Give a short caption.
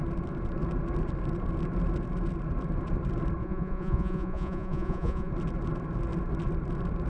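Steady wind rush and road rumble from a road bike riding at speed, picked up by a camera mounted on the bike, with a constant low hum underneath.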